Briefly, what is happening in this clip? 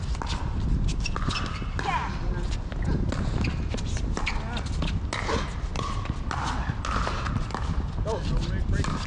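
Pickleball rally: repeated sharp pops of paddles striking the hollow plastic ball, some loud and close, others fainter, with voices in the background.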